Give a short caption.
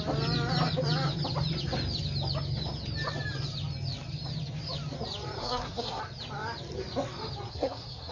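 Chickens clucking at intervals over a continuous high, rapid chirping.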